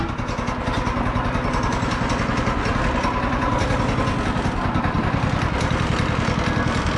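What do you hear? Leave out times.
A small motor running steadily with a fast, even pulsing beat.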